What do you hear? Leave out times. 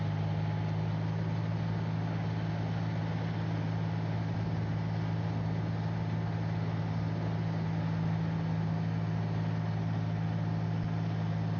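A fire engine's diesel running steadily.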